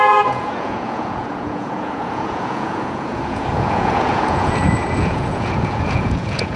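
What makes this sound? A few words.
car horn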